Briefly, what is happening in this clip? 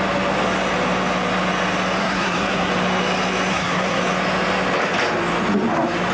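Tracked hydraulic excavator's diesel engine running steadily while it digs, with a steady droning hum.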